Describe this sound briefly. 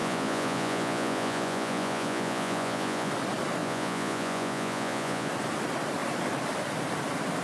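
Steady, loud rush of water from a fast-flowing mountain stream cascading over rocks, with no breaks or changes.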